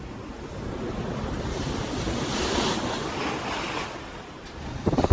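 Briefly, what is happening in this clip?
Rushing, splashing water of a ship's bow wave, with wind buffeting the microphone.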